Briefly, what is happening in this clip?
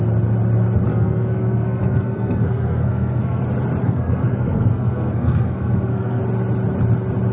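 Car cabin noise while driving: a steady engine hum and tyre rumble.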